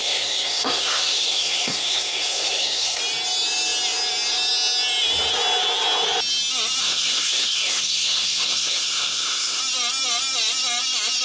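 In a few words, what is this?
hair clippers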